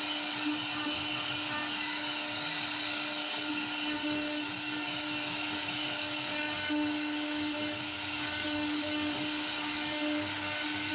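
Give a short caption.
CNC router spindle with a V-carving bit running steadily while it cuts a relief pattern into a board: a constant whine over the noise of the cut.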